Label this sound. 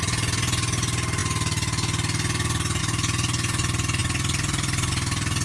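boat engine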